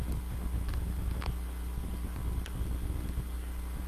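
Steady low background rumble with no speech, broken by two short sharp clicks about a second apart around the middle.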